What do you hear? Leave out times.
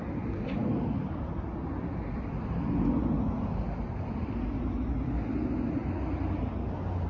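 Motor vehicle noise, a steady rumble.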